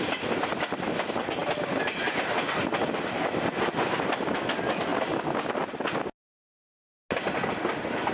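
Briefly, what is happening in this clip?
Chepe passenger train running, heard from a coach window: loud, steady wheel-on-rail noise.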